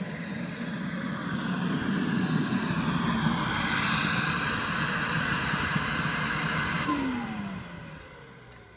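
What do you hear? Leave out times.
KingTech K45 model jet turbine in a JTM Viper RC jet, running with a high whine that grows louder as the jet rolls along the ground toward the listener.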